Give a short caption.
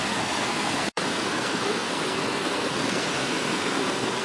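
Steady rush of a tall, partly frozen waterfall, water still pouring down between ice formations.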